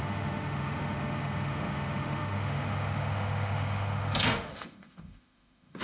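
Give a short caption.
Whirlpool microwave oven running a heating cycle on its replacement Panasonic transformer, a steady mains hum, without blowing its fuse.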